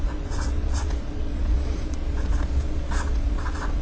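Marker tip scratching across paper in a string of short writing strokes, over a steady low hum.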